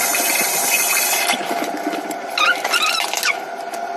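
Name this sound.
tap water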